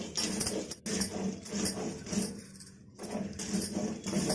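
Stone roller of a sil-batta grinding green chillies and garlic into a wet paste on the stone slab: rhythmic gritty scraping strokes, about two a second, with a sharp knock about a second in and a brief pause about three seconds in.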